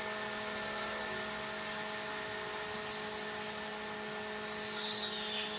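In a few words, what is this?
wood lathe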